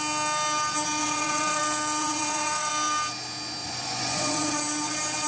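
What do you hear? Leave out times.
CNC router spindle at 18,000 rpm milling aluminium with a single-flute carbide endmill: a steady, loud whine with a cutting hiss.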